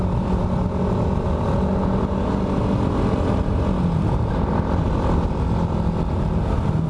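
Honda Supra Fit underbone's single-cylinder four-stroke engine running steadily while the motorcycle is ridden at cruising speed. The engine note drops a little about halfway through.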